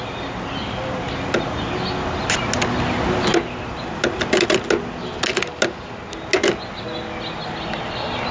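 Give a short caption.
1934 Olivetti M40 manual desk typewriter being typed on: sharp, irregular clacks of the typebars striking the paper, in quick runs separated by short pauses.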